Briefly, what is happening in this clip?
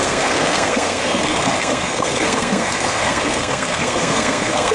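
Shallow mountain creek running over a stony, gravel bed: a steady, even rush of moving water, mostly high and hissy with little low rumble.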